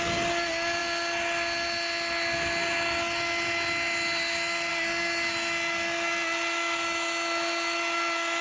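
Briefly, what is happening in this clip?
Small petrol engine of lawn-care equipment running flat out with a steady whine.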